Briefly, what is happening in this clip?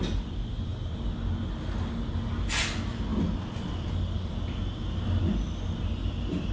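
Inside a 2016 Richmond traction elevator car travelling upward at speed: a steady low rumble of the ride with a faint high hum.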